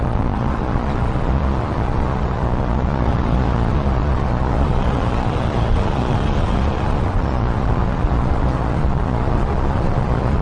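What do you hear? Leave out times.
Steady low rumbling outdoor background noise, even in level throughout, with no distinct event standing out.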